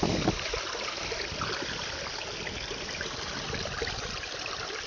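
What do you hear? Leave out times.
Floodwater pouring down through a storm drain grate with a steady rushing, splashing flow: the drain is running freely as the leaves clogging it are cleared.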